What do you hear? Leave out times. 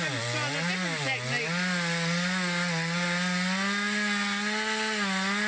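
Two-stroke petrol chainsaws cutting green branch wood.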